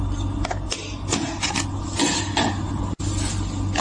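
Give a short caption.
Plastic icing tubes, their cardboard canister and its metal lid handled and set down on a stainless steel counter.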